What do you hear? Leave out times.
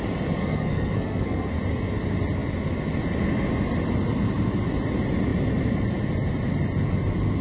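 Low, steady drone with a hiss above it and a few faint held tones, swelling gently in loudness: Voyager 2 radio and plasma-wave emissions from Neptune converted into audible sound.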